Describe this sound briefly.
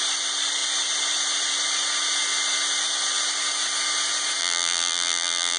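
A blow-dryer's small motor and plastic fan running bare, out of the dryer's housing, with a steady whine over a rushing hiss.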